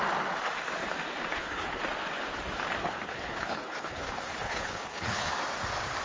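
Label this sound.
skis on snow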